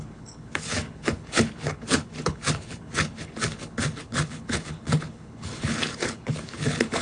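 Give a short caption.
Slime with small foam beads being pressed and squeezed by hand, giving dense rapid crackling and popping.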